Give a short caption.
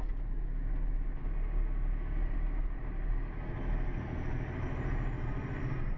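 Massey Ferguson 6499 tractor's six-cylinder diesel engine running steadily, heard from inside the cab as a constant low drone.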